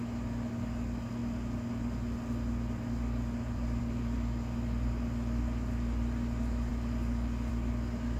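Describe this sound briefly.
A steady low hum with a faint even hiss and no distinct events.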